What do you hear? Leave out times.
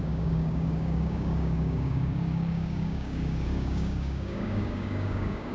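Street traffic noise.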